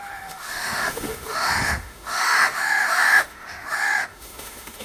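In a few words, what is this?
crow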